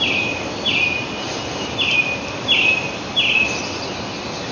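A bird calling outside: a short, high, falling note repeated about five times, faint against quiet background noise.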